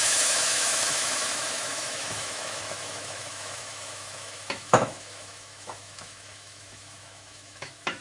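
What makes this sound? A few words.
frying pan sizzle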